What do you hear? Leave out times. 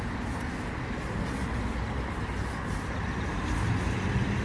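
Low, steady rumble of city road traffic.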